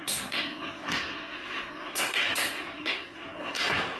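Magnetic toy sticks snapping onto steel connector balls and being set down on a wooden tabletop: a series of sharp, irregular clicks and taps, about eight or nine of them.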